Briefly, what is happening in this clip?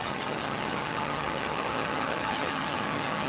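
Steady outdoor night ambience: an even rushing hiss with a faint low hum, slowly swelling.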